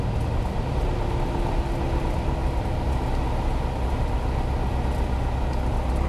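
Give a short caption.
Cessna 172M's four-cylinder Lycoming O-320 engine and propeller running steadily on final approach, heard inside the cockpit.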